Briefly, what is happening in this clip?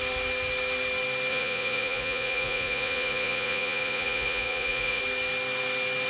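A DIY CNC milling machine's spindle drives a small end mill through 21MnCr5 steel: a steady high whine with cutting noise over an even hiss.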